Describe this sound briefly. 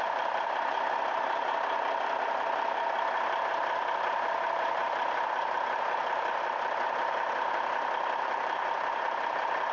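Cummins diesel engine of a Peterbilt truck, with about 600,000 miles on it, idling steadily and loud with no change in speed.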